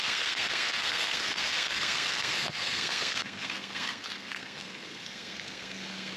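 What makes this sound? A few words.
frying pan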